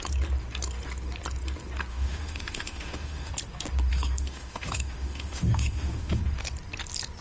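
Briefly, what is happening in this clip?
A person chewing a crusty, meat-filled baked pastry with the mouth close to the microphone.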